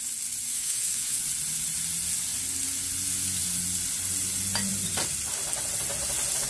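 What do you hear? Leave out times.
Food sizzling steadily on a hot Blackstone flat-top griddle as tortellini is tipped on and spread with a metal spatula, with a few sharp clicks of the spatula on the steel.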